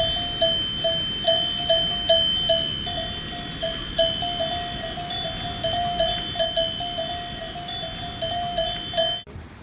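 Cowbell clanging irregularly, a few strikes a second, with a ringing metallic tone. It stops abruptly shortly before the end.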